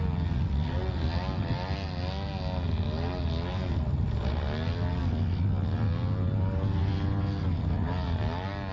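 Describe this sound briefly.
The propeller engine of a large radio-controlled model airplane drones steadily in flight, its pitch repeatedly rising and falling as the plane manoeuvres and passes.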